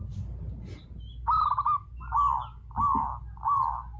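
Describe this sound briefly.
Zebra dove cooing.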